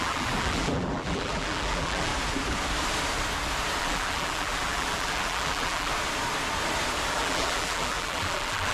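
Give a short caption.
A rider sliding feet-first down an enclosed water slide tube, with a loud, steady rush of running water and air.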